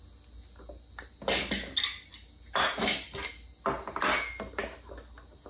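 Hands working at the chocolate decorations on top of a cake, with a plate and fork beside it: a string of short handling noises, the loudest about three seconds in and again a little after four seconds.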